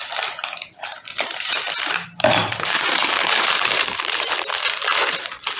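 Plastic cracker packet crinkling and rustling as round crackers are taken out of it, lighter at first and then louder and continuous from a little before halfway.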